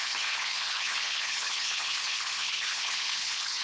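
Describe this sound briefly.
Food sizzling in oil in a frying pan over campfire embers.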